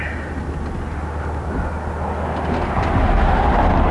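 Low wind rumble on the microphone, with a rush of passing traffic noise building over the last two seconds as an SUV drives by on the road.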